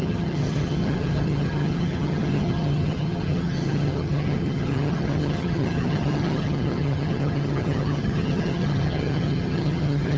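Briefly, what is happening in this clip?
DR1A diesel multiple unit running at speed, heard from inside the carriage: a steady drone of engine and wheels on the rails.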